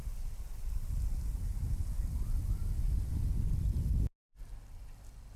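Wind buffeting the microphone outdoors: an irregular low rumble with a faint hiss above it. It drops out for a moment about four seconds in, then carries on more quietly.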